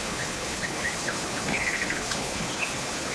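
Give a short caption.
Small birds chirping in frequent short, high calls over a steady rush of flowing water.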